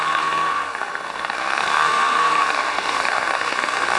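The OS 91 FX two-stroke glow engine of a radio-controlled Curare model airplane running as the plane taxis along the runway. It is a steady, high buzz that gets louder as the plane comes closer.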